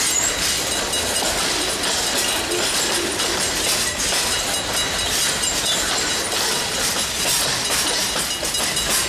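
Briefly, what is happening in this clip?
Freight train's boxcars rolling steadily past at close range, steel wheels clattering on the rails. A grade-crossing bell rings continuously above the train noise.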